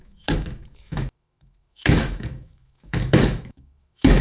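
Mallet blows on the joint end of a CV axle, driving the inner race and ball cage down the axle splines so the new retaining clip locks in. About five sharp strikes, roughly a second apart, with two close together a little past the middle.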